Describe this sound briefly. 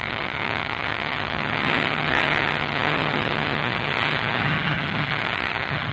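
Heavy storm rain hissing steadily.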